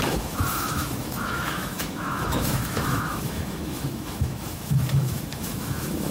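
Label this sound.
animal call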